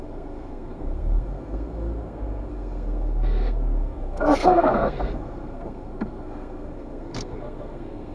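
Low rumble of the camera car's engine and tyres, heard from inside the cabin, swelling as the car creeps forward for a few seconds and then settling back as it stops. A brief voice sound comes about four and a half seconds in.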